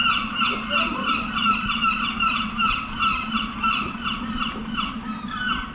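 Birds calling: a steady run of short honking calls, about three a second.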